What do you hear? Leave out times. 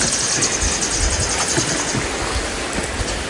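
Backpack sprayer's wand spraying liquid onto weeds on a dirt path: a steady hiss with a patter like light rain.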